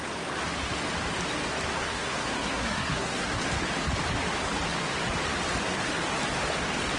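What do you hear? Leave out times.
Shallow creek water running and trickling over rocks in a steady rush.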